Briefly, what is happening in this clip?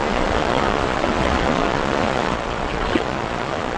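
Steady rushing noise of river water, with some wind on the microphone.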